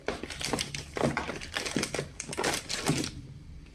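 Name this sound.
plastic packaging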